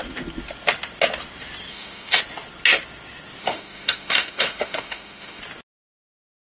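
A string of about a dozen irregular, sharp clicks and knocks, the loudest about two and a half seconds in. About a second before the end the sound cuts out completely.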